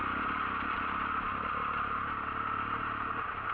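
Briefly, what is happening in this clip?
Motorcycle engine running as the bike climbs a loose, rocky gravel track, with tyres on the stones; the sound swells and eases.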